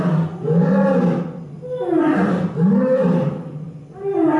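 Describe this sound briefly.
Lioness roaring.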